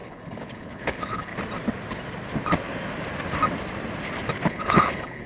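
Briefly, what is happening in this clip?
Construction-site noise.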